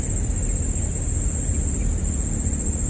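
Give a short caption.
Outdoor ambience with a steady high insect-like drone over a low rumble.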